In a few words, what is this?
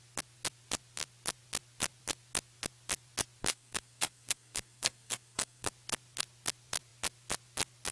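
tape noise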